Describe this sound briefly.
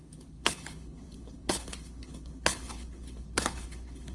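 Tarot cards being handled and shuffled by hand.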